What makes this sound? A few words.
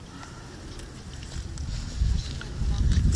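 wind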